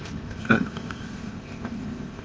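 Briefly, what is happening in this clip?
Thin peel-back lid of a sardine tin being pulled off by its ring tab.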